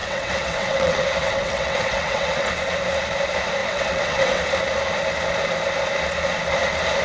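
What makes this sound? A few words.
snowmobile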